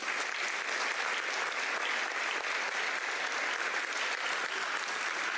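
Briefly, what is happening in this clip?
Audience applauding, breaking out all at once and keeping up steadily.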